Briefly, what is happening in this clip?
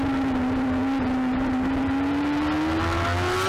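2007 Kawasaki ZX-6R's inline-four engine under race riding.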